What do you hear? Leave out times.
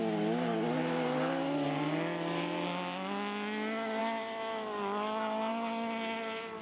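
Autograss race car engines running at high revs, several engines at once, their pitch wavering as the drivers lift and accelerate.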